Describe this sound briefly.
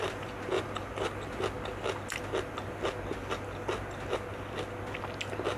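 Close-miked chewing of crunchy food, starting with a bite of raw cucumber.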